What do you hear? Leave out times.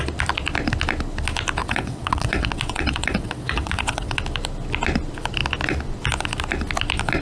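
Fast touch-typing on a NK65 Superuser Edition 65% custom mechanical keyboard with lubed Gateron Milky Yellow linear switches and PBT keycaps.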